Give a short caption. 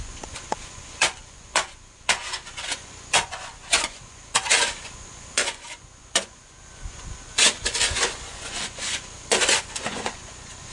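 Hand digging in a gravelly mining pit.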